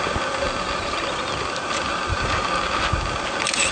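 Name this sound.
clicks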